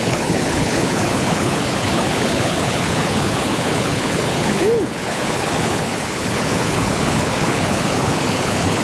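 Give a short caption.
Steady rush of white water from a mountain-runoff waterfall and river pouring through a rocky gorge.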